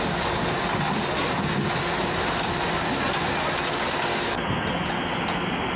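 Excavator's diesel engine running with a steady low hum under rough, noisy machine sound, turning duller about two-thirds of the way through.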